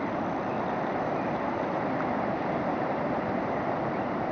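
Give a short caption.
Ocean surf breaking along a sandy beach: a steady, even roar of waves.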